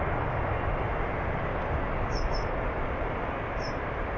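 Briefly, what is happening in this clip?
Boeing 787 Dreamliner's jet engines on climb-out after takeoff, a steady broad rumble heard from behind the departing aircraft.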